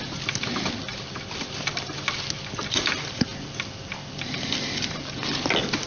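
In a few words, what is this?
handling noise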